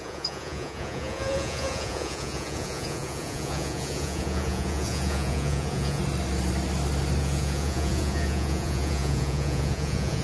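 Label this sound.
engine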